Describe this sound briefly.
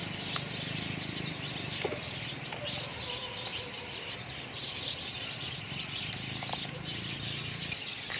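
A pot of water heating toward the boil, hissing steadily with scattered small ticks and pops. Faint chicken clucks and bird chirps sound in the background.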